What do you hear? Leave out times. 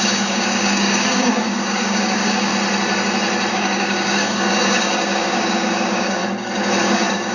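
Wood lathe running with a cutting tool scraping into the spinning wood, deepening the cut.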